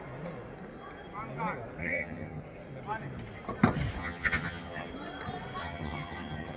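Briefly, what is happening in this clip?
Echoing sports-hall ambience with distant voices.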